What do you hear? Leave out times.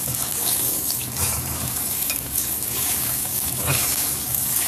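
Hands kneading soft, sticky flour-and-yoghurt dough in a glass bowl: a faint, steady squishing and rustling with small soft knocks now and then.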